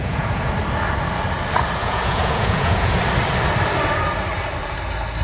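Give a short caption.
Wind rumbling on the microphone over the steady wash of surf breaking on the beach.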